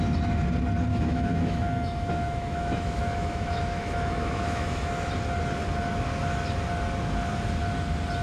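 Low rumble of a diesel locomotive and its freight train moving away, fading about one and a half seconds in. A steady high tone with a regularly pulsing higher tone runs over it.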